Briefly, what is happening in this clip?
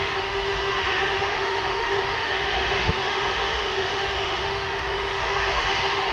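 Rolls-Royce Trent 700 turbofans of an Airbus A330-200 running at low taxi power: a steady jet hum with a constant tone over a broad rush and low rumble.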